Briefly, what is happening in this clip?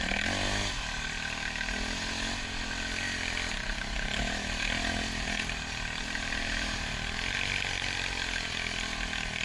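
Yamaha WR400F dirt bike's single-cylinder four-stroke engine revving up and down with the throttle while being ridden, with a couple of sharp knocks.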